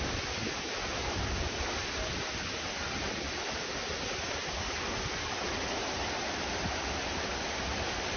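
Rocky mountain stream rushing over boulders in small rapids: a steady wash of running water.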